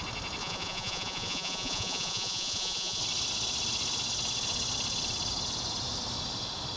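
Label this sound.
insect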